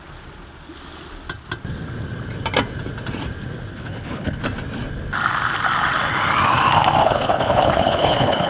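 Aluminium stovetop moka pot being handled and screwed together, with a few light clicks and scrapes. Then about five seconds in, a sudden hiss that falls in pitch sets in and carries on to the end: the pot sputtering and gurgling as the brewed coffee rises at the end of brewing.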